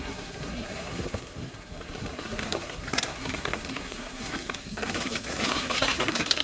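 Mountain bike descending a rough, rocky trail at speed: steady wind rush over the microphone with scattered knocks and rattles of the bike over rocks.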